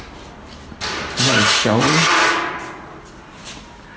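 A steel tray scraping against a blue metal mobile tray rack as it is handled. The rubbing noise comes in about a second in and fades out over the next second and a half.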